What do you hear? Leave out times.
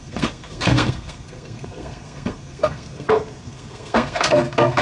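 Bamboo poles knocking against each other and the ground as they are handled and laid down: a string of separate irregular knocks.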